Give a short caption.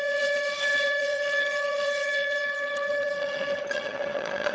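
Steam locomotive whistle held in one long, steady note.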